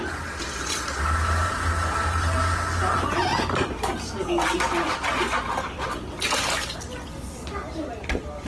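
Tap water running into a sink for a couple of seconds, then scattered knocks and clinks as things are handled at the sink.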